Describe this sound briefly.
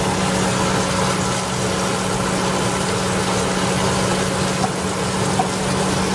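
Beaten eggs sizzling steadily as they are poured into melted butter in a hot cast iron skillet, over a constant low hum.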